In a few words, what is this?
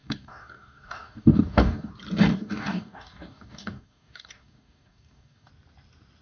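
chewing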